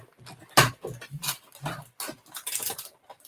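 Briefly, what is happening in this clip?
Cardboard trading-card hanger box being handled and opened by hand: a string of short clicks and rustles from the flap and box.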